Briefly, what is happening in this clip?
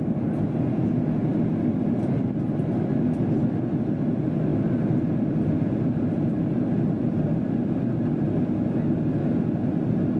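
Steady cabin roar of a Boeing 777-300ER in descent, heard from a window seat beside its GE90-115B engine: engine noise and rushing airflow. Now and then there is a faint click.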